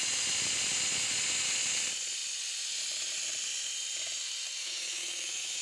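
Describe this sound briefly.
Electric hand mixer running steadily, its twin beaters whipping cream in a metal bowl.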